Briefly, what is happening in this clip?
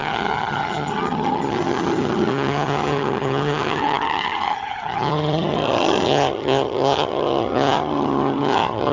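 Car doing donuts.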